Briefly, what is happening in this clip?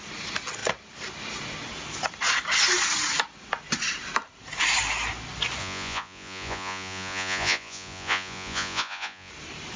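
Cardboard and plastic packaging handled on a wooden desk as the box is opened: scattered clicks and taps.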